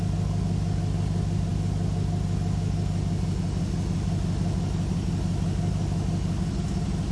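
Land Rover Discovery's V8 engine, fitted with a tuned camshaft, running steadily at low revs as the truck crawls on a steep bank.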